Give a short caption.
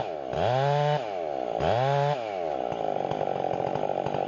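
Two-stroke chainsaw with a long bar cutting into a large tree trunk at full throttle.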